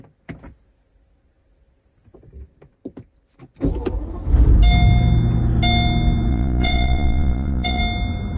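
A few clicks, then the 2006 Mercedes-Benz SL600's M275 twin-turbo V12 cranks and fires about four seconds in, flaring briefly before settling into a steady idle. Over the idle a seatbelt warning chime rings about once a second.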